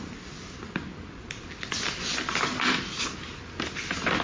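Paper rustling as the pages of an old magazine are turned by hand, with a sharp crackle of paper about three seconds in and another rustle near the end.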